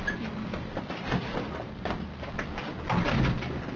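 Steady hiss of the room recording, with a door closing about three seconds in as the detective leaves the room.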